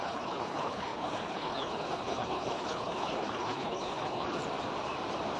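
Steady outdoor background noise, like distant traffic, with a few faint short high chirps that fall in pitch.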